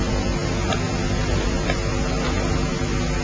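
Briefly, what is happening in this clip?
Steady hiss with a faint low hum: the room tone and recording noise of an old camcorder.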